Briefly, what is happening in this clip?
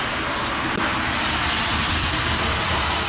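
Steady outdoor background noise, an even broad rumble.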